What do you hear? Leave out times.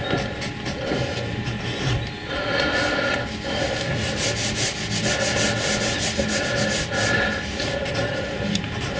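Water-soluble pencil scratching and rubbing across a wetted sheet of paper in many short sketching strokes.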